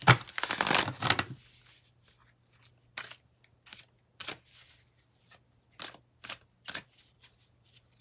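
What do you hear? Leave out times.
A deck of oracle cards being shuffled by hand.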